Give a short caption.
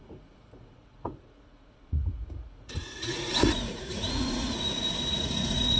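Handheld power drill boring a hole through a composite plastic decking board, after a few light knocks.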